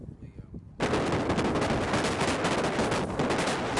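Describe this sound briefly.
Motorboat underway with a low motor rumble.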